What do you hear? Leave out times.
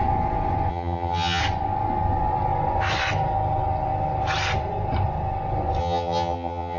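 Water-fed horizontal polishing wheel spinning with a steady hum and a few sharp clicks.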